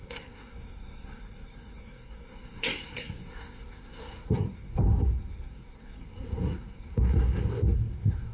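Two sharp clicks from a hand caulking gun working sealant onto a van roof seam, then several dull knocks and clunks, the loudest about five seconds in. Near the end a cluster of knocks comes as the metal gun is set down on the van's roof.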